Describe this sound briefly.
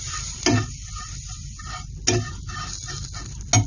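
Vermicelli sizzling in a hot non-stick frying pan just after a few spoonfuls of water are sprinkled on to soften it, while a metal spatula stirs it and scrapes the pan.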